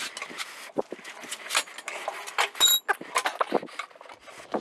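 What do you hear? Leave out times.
Scattered metal knocks and clinks as a steel pry bar levers the heavy milling machine's steel base on its casters and machine skates.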